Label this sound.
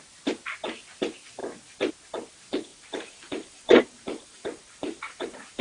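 footsteps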